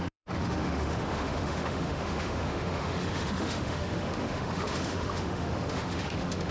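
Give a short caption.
Water moving around a wading angler.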